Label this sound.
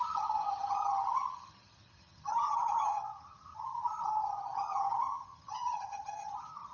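zebra dove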